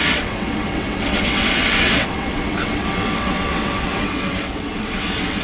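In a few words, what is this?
power tool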